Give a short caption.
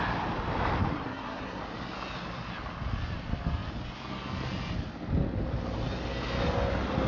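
Wind buffeting the microphone of a camera riding along on a moving bicycle, with rough road and rattle noise.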